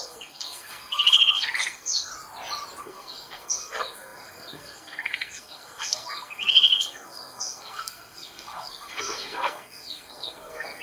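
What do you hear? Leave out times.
Birds chirping and calling all around.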